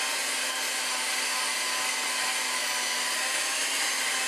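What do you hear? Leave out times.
Black & Decker electric hand mixer running steadily on its lowest speed, its beaters churning raw minced chicken and egg.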